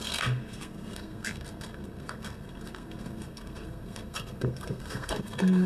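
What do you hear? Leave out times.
Hands handling vape coil packaging, a plastic blister pack and small cardboard boxes, making a string of light clicks and crinkles.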